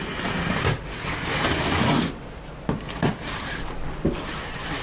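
Large cardboard box being opened by hand: a sharp knock about a second in, then about a second of cardboard rubbing and scraping, followed by a few more sharp knocks and taps.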